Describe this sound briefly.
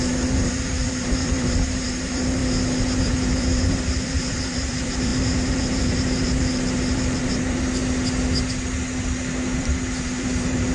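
Mori Seiki NT3100 CNC turning center running, its tilting milling head moving under power: a steady mechanical hum with a low whine.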